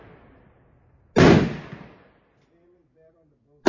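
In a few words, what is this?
rifle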